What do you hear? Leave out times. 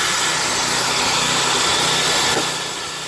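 Handheld hair dryer running steadily.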